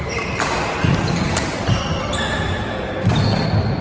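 Badminton rally: rackets striking a shuttlecock in sharp cracks, several in quick succession, with short squeaks of court shoes on the floor between hits. A heavier thump comes a little after three seconds.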